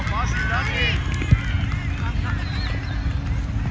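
Players and spectators shouting on a soccer field, with a single thud of a ball being kicked about one and a half seconds in.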